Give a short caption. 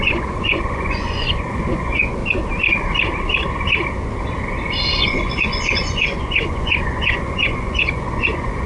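Birds calling: quick runs of short sharp chip notes with higher twittering phrases between them, over a faint steady drone.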